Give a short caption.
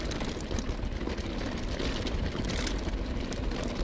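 Polygon T7 mountain bike riding over a loose gravel road: tyres crunching over stones with many small clicks and rattles from the bike, under a steady low wind rumble on the camera microphone.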